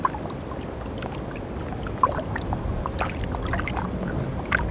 Miranda do Douro, Portugal Mapa Sonoro do Rio Douro. Douro River Sound Map